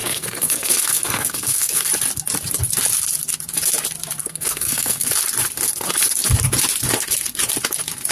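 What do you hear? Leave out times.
Packaging being unwrapped by hand: wrapping crinkling and rustling, with tearing and many quick crackles.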